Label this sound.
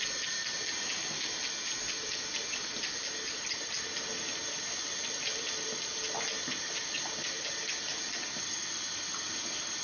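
kitten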